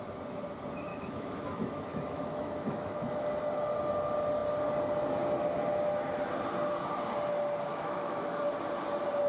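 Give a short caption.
Regional passenger train rolling along the platform, with a cab car leading coaches pushed by an FS E464 electric locomotive.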